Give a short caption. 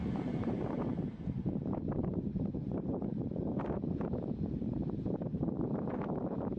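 Loud, steady wind noise on the microphone, with frequent brief gusts.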